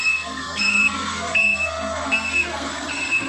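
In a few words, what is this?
reversing alarm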